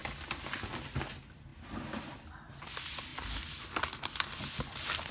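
Plastic poly mailer rustling and crinkling as it is handled, with a run of sharp crackles near the end as its sealed edge is gripped.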